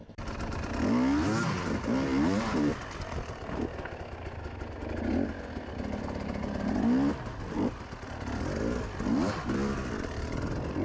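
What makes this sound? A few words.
motorcycle engine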